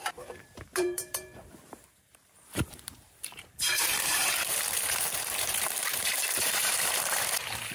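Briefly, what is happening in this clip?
An egg frying in hot oil in a steel pan on a portable gas stove.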